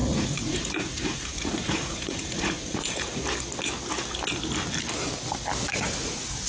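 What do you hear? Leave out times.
Close-miked chewing of a crisp meringue cookie: soft, irregular crunches and small crackling clicks.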